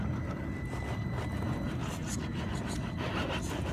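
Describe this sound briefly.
Tamiya CC-01 RC crawler's electric motor and drivetrain whining as its tyres crunch and clatter over loose shale, under a steady low rumble.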